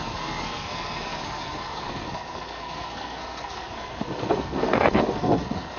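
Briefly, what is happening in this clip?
Scania 112 straight-six turbodiesel idling, with the steady whistle of the comb fitted in its turbocharger intake.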